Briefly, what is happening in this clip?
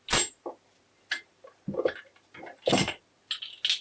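Steel gearbox parts of a Honda MT5 four-speed transmission clinking and knocking against each other and the crankcase as they are handled and fitted by hand: an irregular run of sharp metallic clinks and taps.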